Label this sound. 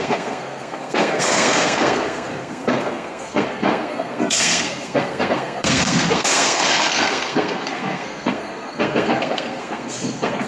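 firecracker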